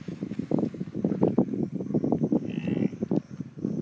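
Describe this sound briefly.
A baby hippo's low, moo-like bellowing distress calls, repeated several times as a lion bites it, over continuous rough scuffling noise from the struggle.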